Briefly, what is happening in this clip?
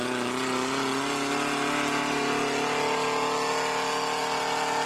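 Off-road 4x4's engine held at high revs as it climbs through deep mud.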